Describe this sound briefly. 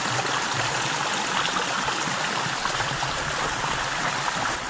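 Small waterfall running over mossy rock and splashing into a shallow pool.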